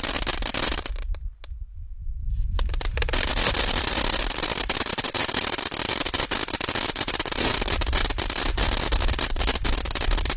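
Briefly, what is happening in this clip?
Black Cat Energizer ground fountain firework burning: a loud steady hiss of spraying sparks, thick with crackling.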